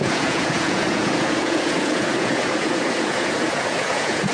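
Floodwater rushing and churning along the side of a vehicle as it wades through, a steady wash of water noise, with a faint steady engine tone underneath.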